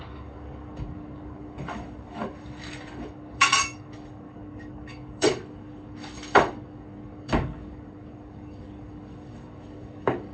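Glasses and dishes being set down on a table: separate clinks and knocks every second or two, one about three and a half seconds in ringing briefly like glass. A steady low hum runs underneath.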